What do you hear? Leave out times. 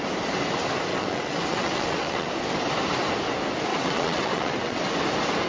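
A New York subway train running on the elevated line over Westchester Avenue.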